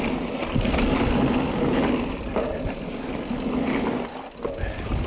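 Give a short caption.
Mountain bike descending a dirt downhill trail, heard from the bike: tyres rolling and skidding over the ground with constant rattles and knocks from the bike.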